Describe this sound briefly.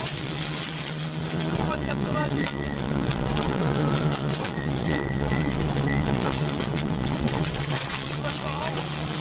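Subaru Impreza N4 rally car's turbocharged flat-four engine heard from inside the cabin at stage pace, its revs climbing and dropping in steps through gear changes, with several short dips in loudness where the car lifts off.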